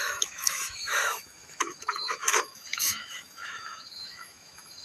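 Wet fingers rubbing and squeezing mud on a leaf, with water poured over them: short, irregular squelching and scraping noises that thin out after about three seconds.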